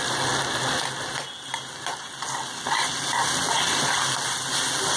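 Onions, soaked moong dal and green chilli sizzling in hot oil in a kadhai, with a steel slotted spoon scraping and clicking against the pan as they are stirred. The sizzle is steady; the sharp spoon clicks start about a second in and recur several times.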